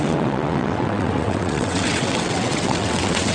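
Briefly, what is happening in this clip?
Splashing of a plaza fountain's ground jets shooting up and falling back onto the wet pavement, growing louder in several surges as the jets rise, over a steady low hum of city traffic.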